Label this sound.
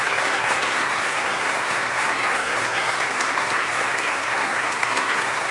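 applause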